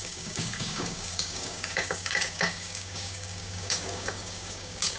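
Metal spoon clicking and scraping against the hollows of a non-stick appe pan as paniyaram are turned over, with faint sizzling of oil. A low steady hum runs underneath from about a second in.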